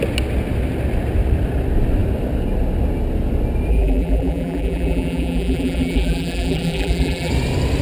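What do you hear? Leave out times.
Electric RC helicopter (Agile 7.2 with a Kontronik Pyro 750-45 brushless motor on 14S) running its rotor at a steady speed.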